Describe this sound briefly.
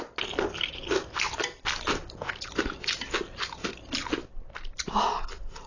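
Close-miked eating.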